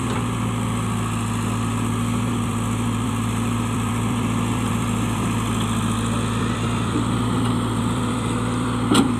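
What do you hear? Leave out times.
JCB 3DX backhoe loader's diesel engine running steadily as the backhoe digs, with a few sharp knocks of the bucket striking stones.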